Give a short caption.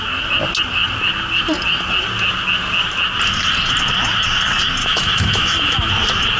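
A chorus of frogs calling steadily with a rapid pulsing trill, with scattered clinks of dog kibble against a glass bowl.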